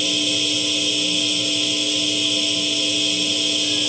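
Steady hum and hiss from a switched-on guitar amplifier sitting idle, with one low tone held level above the noise.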